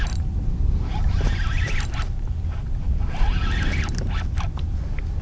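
Fishing reel whirring in several short bursts while a hooked fish is brought up.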